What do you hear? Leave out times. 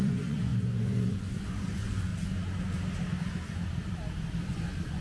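Road traffic on a busy town street: car and motorbike engines running close by, swelling as vehicles pass.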